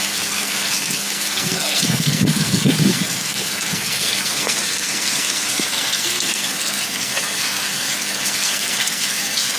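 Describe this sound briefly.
Steady hiss of water splashing and trickling into a koi holding vat, with a faint low hum underneath.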